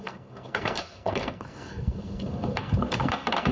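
Hinged wooden companionway door panels being folded and lifted into place: a run of irregular knocks and clicks of wooden panels, hinges and catches, busiest in the last second or two.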